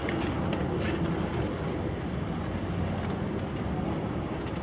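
A steady low rumble, with a few faint scratches as fingers pick at the packing tape on a cardboard box.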